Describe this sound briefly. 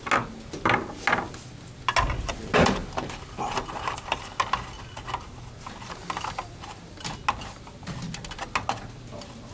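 Irregular clicks, taps and light knocks of a screwdriver and metal and plastic parts as a CPU cooler is fastened down inside an open desktop PC case, while a replacement processor is being fitted.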